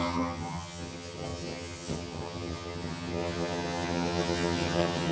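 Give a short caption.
Indistinct murmur of voices in a room over a steady low hum.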